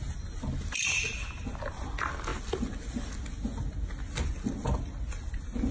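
Soapy water sloshing and small splashes as hands rub and rinse a baby monkey in a sink, with scattered small clicks. About a second in there is one sudden, sharp, louder sound.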